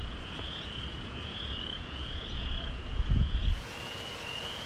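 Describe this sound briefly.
A small animal calling steadily outdoors.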